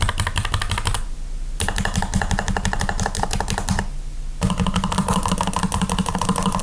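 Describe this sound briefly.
Azio Cascade Slim low-profile mechanical keyboard, with pre-lubed switches and dampers, being clacked in rapid runs of keystrokes with short pauses between, the spacebar among the keys struck.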